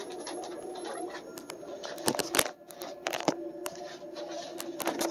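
Hub motor of a one-wheel self-balancing board, run by a VESC controller, humming steadily while the board is ridden, with scattered light clicks and knocks.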